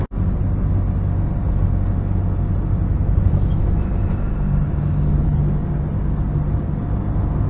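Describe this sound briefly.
Engine and road noise of a vehicle driving, heard from inside its cab: a steady low rumble.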